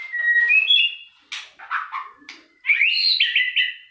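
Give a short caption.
Male white-rumped shama singing loudly in a cage.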